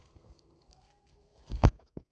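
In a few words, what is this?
handling noise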